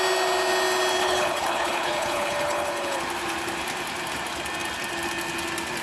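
Crowd answering with a long cheer of "hurrah" ("ura"), loudest in the first second or two and then trailing into steady cheering, with a few long held notes running through it.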